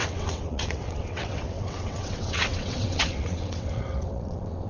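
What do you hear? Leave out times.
A steady low rumble with a few light ticks and scuffs: footsteps and handling noise on the phone's microphone as the person filming walks around the car.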